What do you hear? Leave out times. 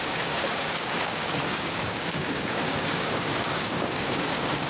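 Thunderstorm downpour of rain mixed with small hail, falling steadily onto a concrete patio and roofs: a dense, even hiss of drops peppered with fine ticks of impacts.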